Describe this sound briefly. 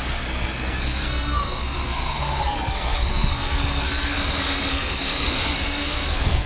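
Six small brushless motors on a hexacopter spinning three-blade propellers in flight: a steady high whine over a low rumble, its pitch gliding up and down as the throttle changes.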